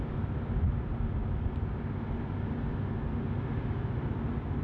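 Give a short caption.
Steady low rumble and hum of ship engines in a harbour, with irregular gusts of wind buffeting the microphone.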